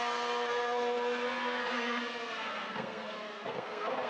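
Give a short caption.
Alfa Romeo 155 V6 TI race car's V6 engine revving hard under acceleration, its pitch climbing with each gear and dropping at each change, again and again.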